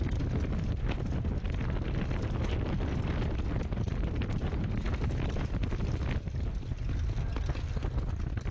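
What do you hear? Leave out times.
Heavy wind rumble on the microphone of a camera riding on a harness-racing sulky moving at speed behind a trotting horse. It is steady and loud, laced with irregular knocks from the hooves and wheels on the dirt track.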